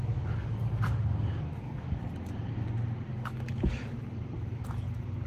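Steady low rumble of a motor vehicle engine running, with a few light ticks.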